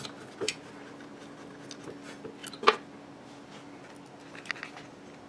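A few light clicks of a hex key and small metal parts being handled on a CNC router's Z-axis assembly, the sharpest about two and a half seconds in, over a faint steady hum.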